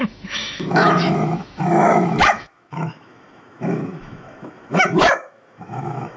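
Small dogs barking, a string of short barks about a second apart.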